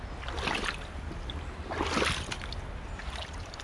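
Wellington boots wading through shallow river water: two sloshing steps, the second and louder about two seconds in.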